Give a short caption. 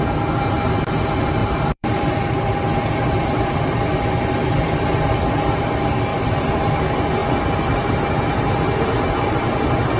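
Steady cockpit noise of a CF-18 Hornet fighter in flight.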